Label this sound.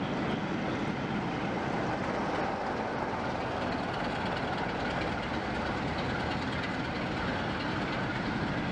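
train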